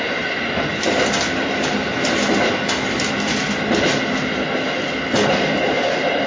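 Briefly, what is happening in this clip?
Inside a JR Hokkaido diesel railcar (KiHa 40/KiHa 150 series) under way: the steady running noise of the train, with sharp clacks at irregular intervals as the wheels pass over rail joints.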